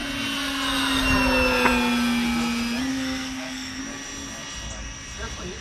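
Electric motor and propeller of an E-flite Pitts S-1S 850mm RC biplane droning in flight as it passes, growing louder towards the middle and then fading. Its pitch sags slightly, then steps up a little over halfway through.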